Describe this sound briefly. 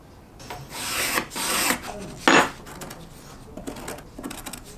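Irregular bursts of rustling and rubbing as a chrome metal plate is wiped with paper towel.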